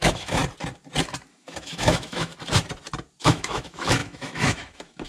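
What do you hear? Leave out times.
A cardboard parcel being opened by hand: a utility knife scraping through packing tape, and cardboard flaps rubbing and knocking in an irregular run of scrapes and taps.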